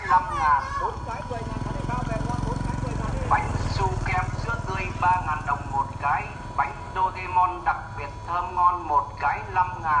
Speech > Solo speech
Bánh Su Kem Sữa Tươi 3000 Đồng Một Cái
Man sell food say 'Bánh su kem sữa tươi 3000 đồng nột cái. Bành Đôrêmon đặc biệt thơm ngon, một cái 5000’. Record use iPhone 7 Plus smart phone 2025.09.23 10:15
voice, food, male, sell, viet, business, man